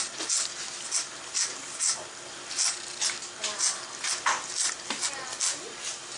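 Calico cat licking the gray padded back of a metal folding chair: about fifteen short, wet, raspy tongue strokes, roughly two a second. They stop about five and a half seconds in.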